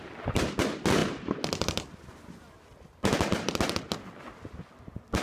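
Aerial fireworks bursting in a series of bangs, some trailing off into rapid crackling. The loudest burst comes about two and a half seconds in and is followed by a second or so of crackle.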